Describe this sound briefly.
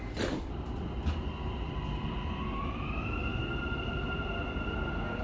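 Dubai Metro train running with a steady rumble and hiss.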